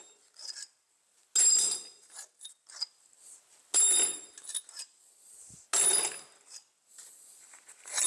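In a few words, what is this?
metal clinks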